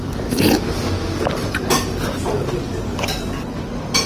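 Tableware and eating sounds: a metal spoon clinking against dishes, with one sharp ringing clink about one and a half seconds in, and short soft eating and sipping noises between.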